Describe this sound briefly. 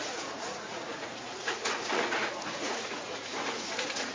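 Thin plastic food-prep gloves crinkling and rustling as hands press and roll gimbap (rice and fillings on a laver sheet) on a wooden board.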